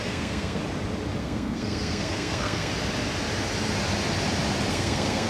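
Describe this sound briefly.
2012 SMW traction elevator car travelling up its shaft: a steady rushing hiss of air and running noise over a low rumble.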